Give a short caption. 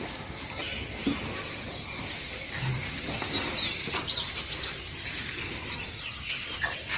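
Outdoor farmyard ambience: small birds chirping, over a steady hiss with scattered light clicks and rustles.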